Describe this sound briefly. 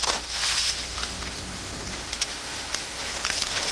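Hand ice auger boring through lake ice: irregular crunching and scraping as the blades cut, with slush and water sloshing around the hole as it breaks through.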